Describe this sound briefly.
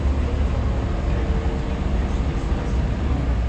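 Inside a Transmilenio bus under way: a steady low rumble of engine and road noise fills the cabin.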